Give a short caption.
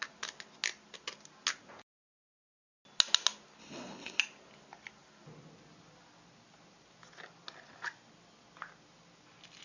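A small tool scraping and chipping pressed blush and eyeshadow out of plastic compacts: fast runs of sharp clicks and scratches.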